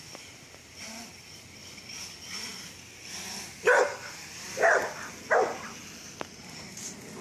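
American bulldog mix barking four times, loud and sharp, in the second half, at a Blade 350 QX quadcopter. The drone's motors and propellers give a steady high whine underneath.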